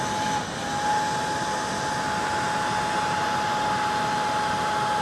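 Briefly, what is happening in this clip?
Ranger Heat It craft heat tool running, a steady rush of blown air with a constant whine from its fan, as it heats embossing powder until it melts.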